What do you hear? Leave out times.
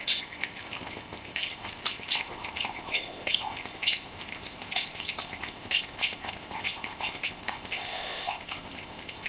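Coil whisk stirring milk in a stainless steel pot, its wire clicking and tapping against the metal in quick irregular strokes, with the slosh of the liquid.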